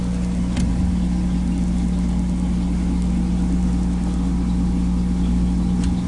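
Steady low hum, as from a motor or electrical appliance, with a few faint clicks.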